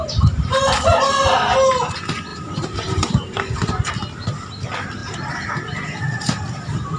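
Rooster crowing once, about half a second in, with chickens clucking around it and a few dull thumps.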